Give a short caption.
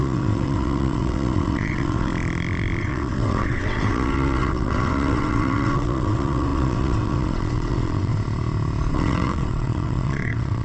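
Dirt bike engine running under way, its pitch repeatedly rising and falling as the throttle is opened and closed.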